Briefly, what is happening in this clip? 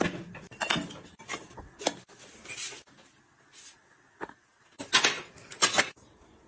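Glass and plastic cosmetic bottles and jars being picked up and set down on a tray: a run of light clinks and taps at irregular spacing.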